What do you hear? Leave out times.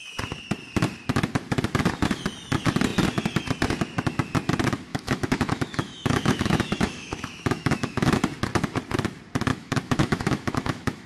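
Aerial fireworks display: a dense, rapid string of shell bursts and crackling.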